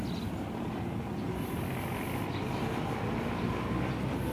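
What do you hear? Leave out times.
Wind buffeting the microphone over a steady low rumble from riding along a paved road.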